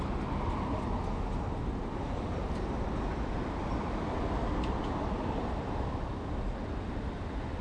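Steady road-traffic noise mixed with a low rumble of wind on the microphone, heard from a bicycle riding along a city road.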